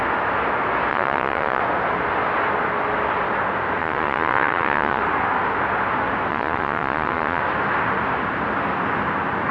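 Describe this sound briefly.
Cars and trucks crossing a motorway viaduct.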